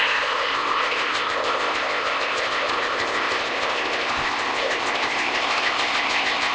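Miniature steam locomotive hauling a riding train past close by: a steady hiss of steam with rapid exhaust chuffs, growing a little louder as it nears.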